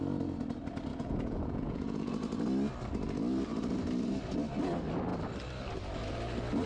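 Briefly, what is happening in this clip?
Yamaha YZ250X 250cc two-stroke single-cylinder dirt bike being ridden, its engine revving up and down as the throttle is worked.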